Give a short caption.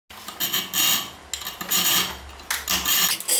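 Hand file rasping across the steel of a knife blank clamped in a vise.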